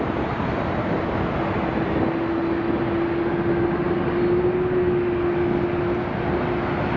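Boeing 787-9 airliner's Rolls-Royce Trent 1000 jet engines during the landing rollout after touchdown: a steady rushing noise with one steady droning tone, a little louder partway through.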